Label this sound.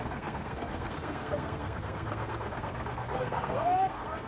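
truck engine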